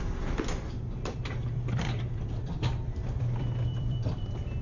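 Segway Mini Pro self-balancing scooter rolling: a steady low hum with a string of sharp knocks and clatters as it moves over the ground.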